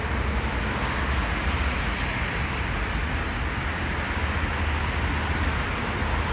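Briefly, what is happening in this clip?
Road traffic passing.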